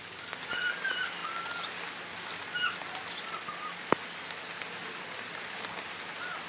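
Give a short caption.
Light rain falling steadily on standing floodwater and broad banana leaves, a constant hiss with scattered drips.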